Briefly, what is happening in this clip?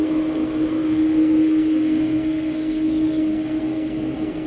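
Jet engines of a Boeing 787-9 airliner running at taxi power as it rolls slowly along the runway: a steady hum with one held tone that swells and eases slightly now and then.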